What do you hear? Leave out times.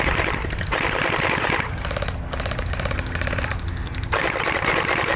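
Electric gel blaster, a Hydro Strike Pulsar Pro, firing full-auto.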